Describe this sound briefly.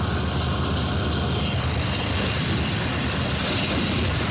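BNSF intermodal freight train passing close by: a loud, steady low drone of diesel locomotive engines mixed with the rumble of the rolling train.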